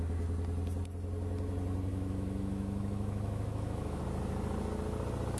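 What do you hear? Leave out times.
Scania 164 truck's V8 diesel engine running while driving, heard from the cab.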